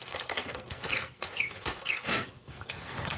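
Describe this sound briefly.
Outdoor animal ambience: short bird chirps and farm-animal noises.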